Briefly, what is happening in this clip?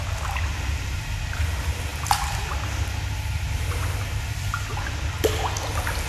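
Indoor swimming-pool water lapping and trickling at the pool edge, with a few sharp, echoing drips or small splashes, over a steady low hum.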